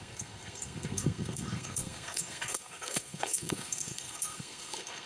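Footfalls on dry grass and dirt: a quick run of about eight sharp steps in the middle, about two to three a second.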